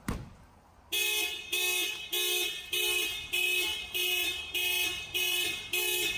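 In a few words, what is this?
car alarm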